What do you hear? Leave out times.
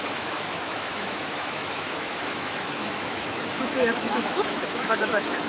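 Steady outdoor background noise, an even rushing hiss, with faint distant voices now and then.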